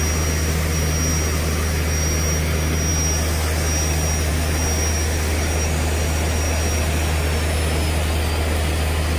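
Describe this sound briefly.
Handheld electric button-bit grinder sharpening the carbide buttons of a borewell drilling bit: a steady high motor whine that dips and wavers in pitch as the cup wheel bears on each button, over rasping grinding noise. Beneath it runs a strong, continuous low hum.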